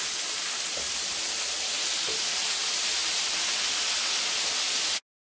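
Chicken pieces frying in a shallow pan of hot oil: a steady sizzle while they are turned with tongs. It cuts off suddenly about four and a half seconds in.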